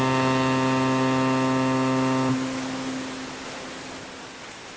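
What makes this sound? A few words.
ship horn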